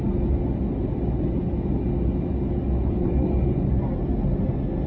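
Steady cabin noise of an Airbus A320-271N in flight, heard from a window seat beside the engine: a constant low rumble and hiss from its Pratt & Whitney PW1100G geared turbofans and the airflow over the fuselage.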